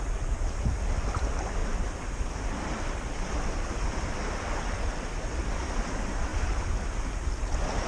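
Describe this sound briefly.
Lake water sloshing around people wading waist-deep, with wind rumbling on the microphone.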